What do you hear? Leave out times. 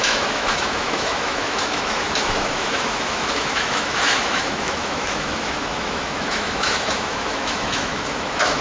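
Steady rain falling, an even hiss, with about eight sharp, louder taps of single heavy drops hitting a nearby surface scattered through it.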